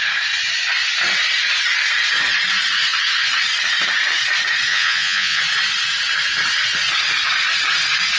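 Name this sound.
steam cleaner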